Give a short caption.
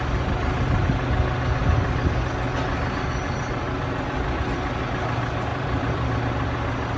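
Level crossing warning alarm sounding while its lights flash, over a low, steady vehicle rumble.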